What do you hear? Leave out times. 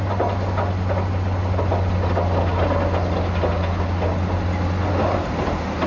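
Heavy diesel dump trucks running as their tipper beds are raised to unload dirt.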